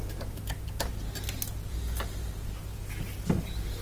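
Light, irregular clicks and taps from small plastic and metal phone parts as gloved hands handle a stripped smartphone frame during repair, over a steady low hum.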